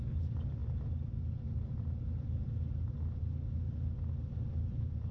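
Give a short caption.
Cessna 310R's twin piston engines and propellers running at low power, heard inside the cockpit as a steady low drone while the aircraft rolls along the runway after landing.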